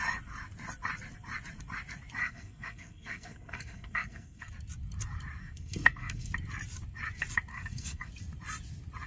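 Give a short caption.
Cumin seeds being ground wet on a flat stone slab with a stone roller (sil-nora): rhythmic rasping scrapes of stone on stone in spells, with a few short pauses.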